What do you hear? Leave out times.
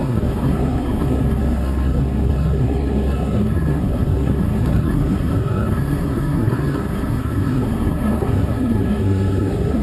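Helicopter turbine engine and rotor heard from inside the cabin while flying low over the ground: a loud, steady rumble with a faint thin whine over it.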